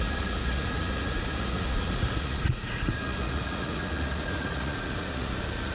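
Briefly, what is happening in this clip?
Airbus AS350 (H125) helicopter on the ground, heard from inside the cabin.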